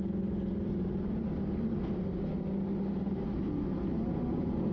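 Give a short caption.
Motor vehicle engine running steadily under road noise, its pitch drifting gently up and down as the speed changes.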